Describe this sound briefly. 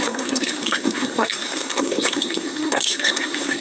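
Footsteps crunching in fresh snow, a run of short, uneven crunches.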